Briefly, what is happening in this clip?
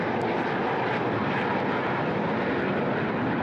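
Loud, continuous jet noise from a J-20 fighter's twin jet engines during a low display pass, the sound slowly sweeping in pitch as the aircraft moves.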